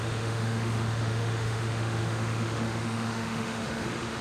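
A subway train standing at an underground platform with its doors open, its air-conditioning and electrical equipment giving a steady low hum over a constant rush of air.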